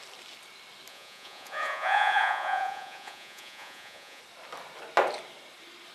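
A rooster crows once, about one and a half seconds in, for about a second and a half. A single sharp knock follows about five seconds in.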